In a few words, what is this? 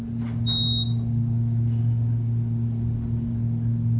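elevator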